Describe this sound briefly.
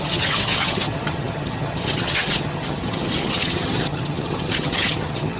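Plastic wrap crinkling and rustling in irregular bursts as a plastic bench scraper is pressed through a slab of mugwort rice cake laid on it and the cut squares are handled, over a steady low hum.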